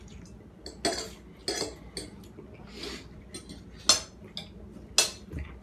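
Metal forks clinking and scraping against dinner plates of noodles: a scatter of short, sharp clinks, the two loudest near the end.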